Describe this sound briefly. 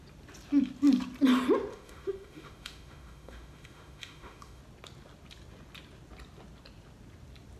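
Corn on the cob being bitten and chewed close to the microphone: scattered small crunching clicks of kernels bitten off and chewed.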